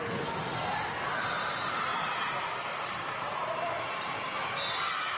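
Indoor volleyball game sounds: ball hits amid a steady mix of players' and spectators' voices, echoing in a large gym.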